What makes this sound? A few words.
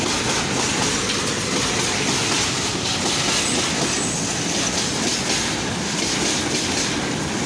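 freight train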